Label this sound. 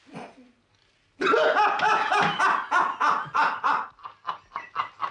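laughter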